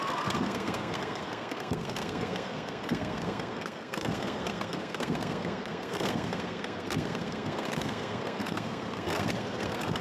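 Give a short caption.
Many children striking and shaking homemade percussion instruments made from recycled material, together making a dense, rapid crackling clatter that imitates a mascletà firecracker barrage.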